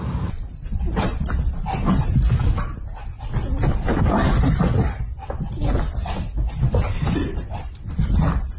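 A puppy whimpering and yipping, mixed with irregular sharp knocks.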